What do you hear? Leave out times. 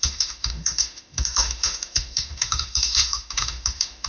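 Typing on a computer keyboard in quick runs of keystrokes.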